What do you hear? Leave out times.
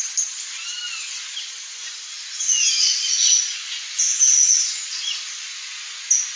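Small songbirds chirping and calling: many short, high chirps and arched whistled notes, overlapping and coming thick and fast, over a faint steady high hiss.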